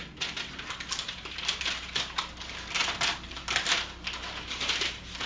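Thin Bible pages being leafed through to find a passage: a run of quick, irregular paper rustles and crinkles.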